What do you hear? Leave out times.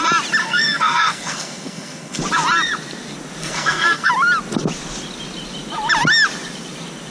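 Wetland birds calling.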